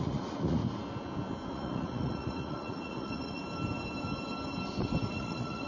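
Thameslink Class 700 Desiro City electric train pulling away: a steady electric whine from its traction equipment over a low rumble, with a single knock about five seconds in.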